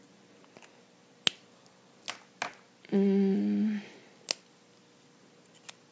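Several sharp plastic clicks, spaced irregularly, from Copic alcohol markers being capped, uncapped and knocked against one another as they are picked up and put down. About halfway through comes the loudest sound, a short two-part hum from a woman's voice.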